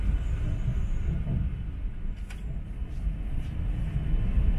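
Inside an E4 series MAX Shinkansen in motion: the steady low rumble of the train running along the track, easing slightly midway, with a couple of faint clicks.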